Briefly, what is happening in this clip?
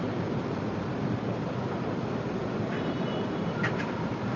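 Steady, even background noise (room tone, a steady hum of ambient noise) with no speech.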